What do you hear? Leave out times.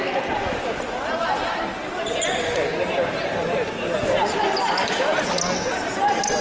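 A basketball bouncing on a hardwood court in a gym, with occasional sharp knocks, as a player takes free throws. Voices of players and spectators chatter in the hall underneath.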